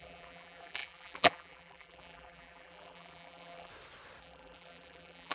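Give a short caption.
Skateboard wheels rolling on smooth concrete.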